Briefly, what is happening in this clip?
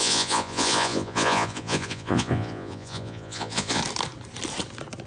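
Foil wrapper of a Donruss Optic basketball card pack being torn open and crumpled in the hands.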